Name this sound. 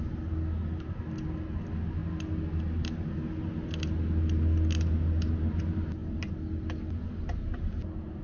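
engine rumble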